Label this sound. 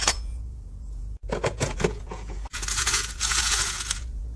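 pouring candy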